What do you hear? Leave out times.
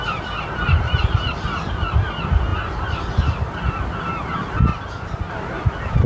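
A flock of geese honking.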